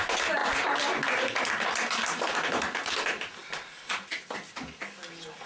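Audience applauding, the clapping thinning out to a few scattered claps over the last two seconds.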